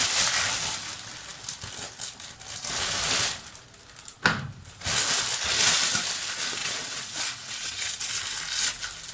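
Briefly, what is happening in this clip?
Thin plastic bread bag crinkling and rustling in the hands as slices of bread are pulled out of it.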